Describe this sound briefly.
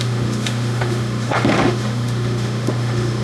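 A few sharp clicks and a short rattle of bobbins being handled in a plastic drawer and fitted into a metal bobbin case, over a steady low hum.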